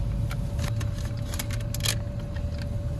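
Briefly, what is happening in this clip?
Paper takeout bag crinkling and rustling in the hand as it is opened, in irregular crackles, over the low steady hum of a Jeep idling.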